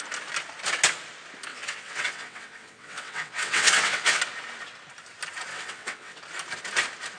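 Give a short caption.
Table hockey game in play: irregular clicks and knocks of the rods, plastic figures and puck striking each other and the boards.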